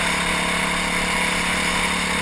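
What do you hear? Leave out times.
BM Motard 200 single-cylinder four-stroke engine pulling the bike along the road, with wind rush.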